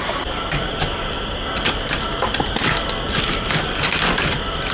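Dry sticks being snapped by hand for kindling, a series of irregular sharp cracks with one louder snap near the middle.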